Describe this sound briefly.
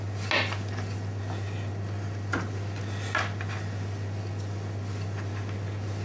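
Scattered knocks and clinks of a kitchen knife and utensils being handled at the work surface.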